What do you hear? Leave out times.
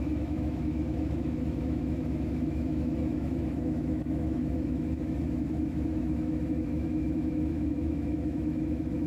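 A 1980s squarebody pickup's engine idling steadily, with a low, even hum and no revving.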